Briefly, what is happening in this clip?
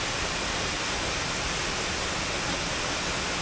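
Waterfall pouring into a rock pool: a steady, even whoosh of falling water.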